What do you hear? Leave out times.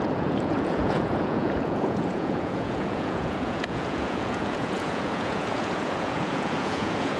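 River rapids rushing.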